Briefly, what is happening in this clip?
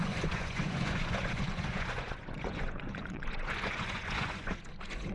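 Kiteboard planing across choppy water, heard from a camera mounted on the board: rushing water and spray against the hull with many short slaps as it hits chop, over a steady wind rumble on the microphone.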